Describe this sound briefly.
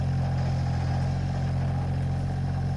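The Alstor 834 mini forwarder's 3-cylinder diesel engine running at a steady speed while powering its hydraulic crane.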